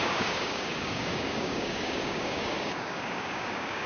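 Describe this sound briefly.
Ocean surf breaking and washing up a sandy beach, a steady rushing hiss.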